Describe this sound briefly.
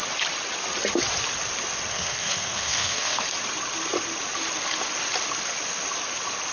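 Night insects droning in one steady, high-pitched chorus, with a few faint short ticks and chirps scattered through it.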